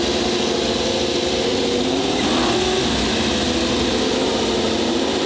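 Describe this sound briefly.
Suzuki GSX-RR MotoGP bike's inline-four engine running loudly at a high idle on its stand.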